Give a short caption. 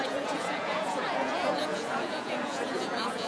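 A large outdoor crowd chattering, with many voices talking over one another at a steady level and no single voice standing out.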